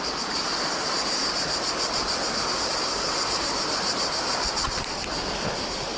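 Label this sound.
river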